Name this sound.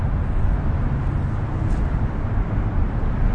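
wind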